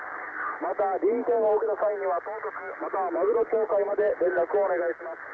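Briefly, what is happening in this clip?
A Japanese voice reading a fisheries radio bulletin over shortwave on 8761 kHz, heard through an XHDATA D-808 portable receiver. The sound is narrow and telephone-like, with steady hiss in the short pauses.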